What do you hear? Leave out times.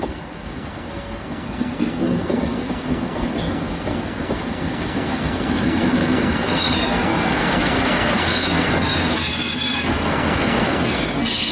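Passenger trains moving slowly through the station.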